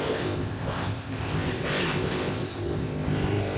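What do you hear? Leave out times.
Monster truck engine revving hard, its pitch rising and falling over and over as the truck drives and spins donuts in the dirt.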